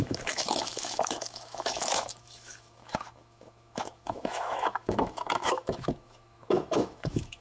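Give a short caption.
Cardboard trading-card boxes being torn open by hand, with sharp rips and crunches, and foil-wrapped card packs crinkling as they are pulled out, in irregular bursts over a faint steady low hum.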